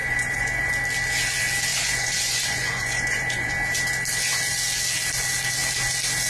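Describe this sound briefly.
Water running from a garden hose and splashing onto concrete, a steady hiss with a steady high tone beneath it.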